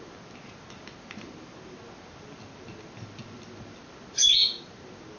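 A pet parrot gives one short, shrill chirp a little before the end. Earlier there are a few faint ticks, like a beak pecking at a dish.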